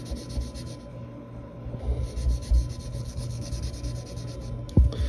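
Graphite pencil shading lightly on paper with the side of the lead, a soft scratchy rubbing, with a light knock about five seconds in.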